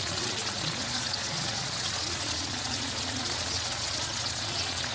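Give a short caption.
Chicken adobo in coconut milk with papaya simmering in a pot: a steady bubbling hiss over a low hum.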